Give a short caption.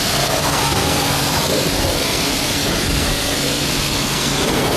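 Kärcher K4 electric pressure washer running with a steady hum, its lance spraying a hissing jet of water onto the car's wheel and bodywork.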